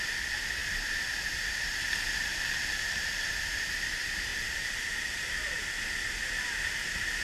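Steady rush of the Pulhapanzak waterfall, a constant loud hiss of falling and churning water close by.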